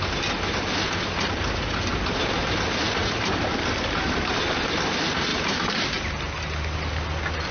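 Red-and-white bridge barrier boom being lowered: irregular mechanical clicking and rattling that thickens through the middle, with a low steady hum coming in near the end.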